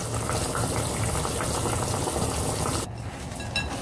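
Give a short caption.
Broth with whole onions simmering in a lidded saucepan: a steady bubbling with many small pops.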